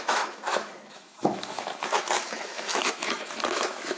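Plastic courier mailer being slit with a Victorinox Swiss Army knife and pulled open by hand: irregular crinkling of the plastic film.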